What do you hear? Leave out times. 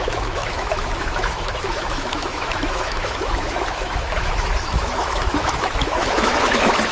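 Fast river current running over a rip: a steady rushing wash of water with no distinct events.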